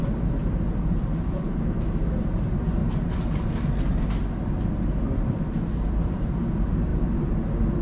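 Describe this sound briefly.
Elizabeth line Class 345 electric train heard from inside the carriage while running: a steady low rumble from wheels and traction with a few faint clicks and rattles.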